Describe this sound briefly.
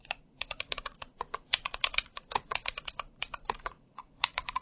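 Steady, fast typing on an NK65 mechanical keyboard fitted with 67g Zealios tactile switches, lubed and filmed, and INF Katakana keycaps: a dense run of key clacks.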